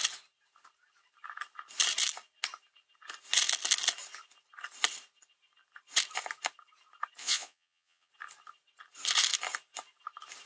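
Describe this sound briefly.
Adhesive tape being handled and pressed onto an LED circuit board, with bursts of crackling and rustling.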